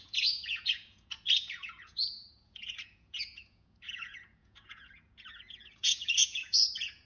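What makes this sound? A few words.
budgerigar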